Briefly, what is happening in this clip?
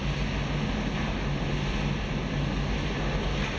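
Snack-food processing machinery running with a loud, steady mechanical drone over a constant low hum.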